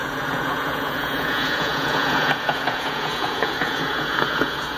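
Norfolk Southern diesel locomotive's engine running steadily as it rolls past, with a few light clicks partway through.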